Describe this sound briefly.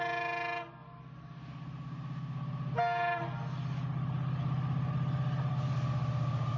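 EMD WDP-4 diesel locomotive approaching and sounding its multi-tone air horn.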